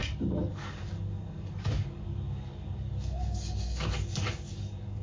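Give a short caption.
Kitchen knife cutting raw chicken breast on a cutting board: scraping and light taps of the blade against the board.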